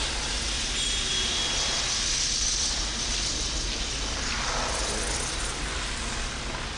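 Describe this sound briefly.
Percussion ensemble playing small objects by hand on the floor, making a steady rustling, scraping texture with no clear beat.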